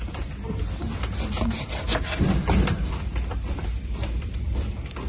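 Kitchen knife cutting through a lemon on a wooden cutting board: a few short sharp knocks as the blade meets the board, over a steady low background rumble.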